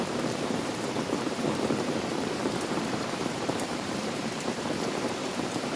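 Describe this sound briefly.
Steady rain falling on wet paving and garden plants, an even hiss that keeps on without pause.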